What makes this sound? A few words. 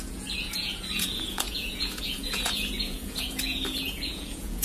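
bird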